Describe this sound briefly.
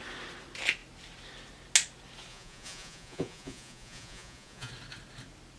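A few sharp small clicks and light metallic taps from camping cookware being handled.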